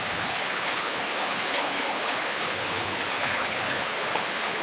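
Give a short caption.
Fingers mixing dal on a steel plate, with faint wet squelches and light ticks against the metal, under a steady hiss.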